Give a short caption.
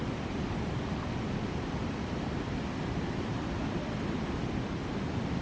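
Waterfall pouring into a river pool: a loud, steady rush of falling and churning water.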